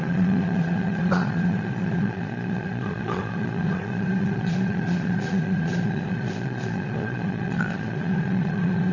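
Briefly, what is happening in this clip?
A steady low hum with a faint high whine. A scattering of light clicks and knocks runs through it.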